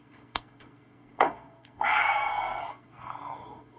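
A glass set down on a wooden table with a sharp knock and a brief ring, then a loud breathy exhale after a swallow of drink, followed by a softer breath.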